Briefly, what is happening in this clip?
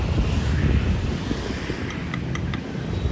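Steady road traffic, mostly motorbikes with some cars, passing along the bridge roadway close by.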